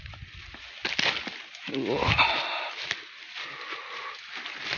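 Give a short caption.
Oil palm fronds rustling as they are pushed aside.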